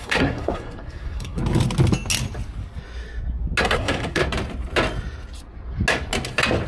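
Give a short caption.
Cargo ratchet tie-down straps being handled: steel hooks and ratchet buckles clinking and rattling against each other and the trailer's rail, with the swish of webbing being pulled, in irregular bursts.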